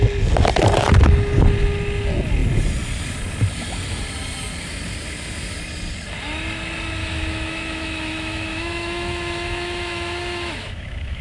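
Electric motors of a Huina RC excavator whining steadily as its boom and arm move, the pitch stepping up slightly partway through. A burst of sharp clattering knocks comes in the first two seconds.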